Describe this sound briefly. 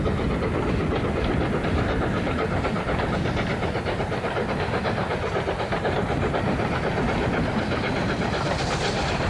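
GWR Small Prairie 2-6-2 tank engine No. 4555 working a passenger train under steam.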